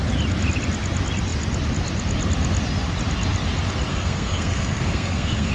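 Steady low rumble of wind and distant surf on a rocky seashore, with a few faint high chirps scattered through it.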